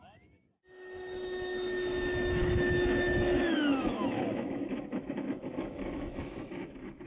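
Electric ducted fan of a radio-controlled model jet, a BAE Hawk, whining at a steady high pitch over a rushing airflow, then spooling down with falling pitch a little before three and a half seconds in while the rush goes on. The sound cuts off suddenly near the end.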